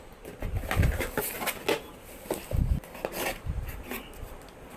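Unboxing handling noise: a cardboard box's flaps and paper inserts being moved and set down, with several sharp taps and dull thumps, the loudest tap a little under two seconds in.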